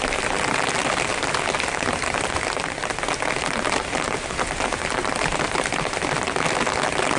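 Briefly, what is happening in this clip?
Steady rain falling.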